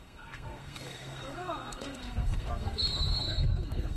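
Ambient sound of a small football ground: distant players' and spectators' voices calling out, with low wind rumble on the microphone growing in the second half and a short, high, steady tone about three seconds in.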